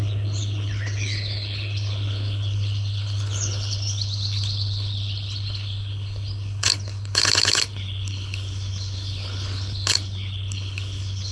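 Songbirds singing and chirping among trees over a steady low hum, broken by camera shutter clicks from a Sony A7R V: one click about six and a half seconds in, a rapid burst of about five right after, and a single click again about three seconds later.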